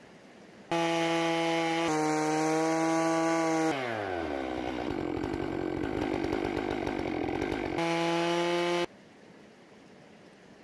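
Chainsaw mounted on a Logosol F2 chainsaw mill starts suddenly at high revs. About four seconds in its pitch drops sharply and it runs rough and loaded for about four seconds, cutting a board off the log. It then rises back to a steady high pitch and cuts off abruptly.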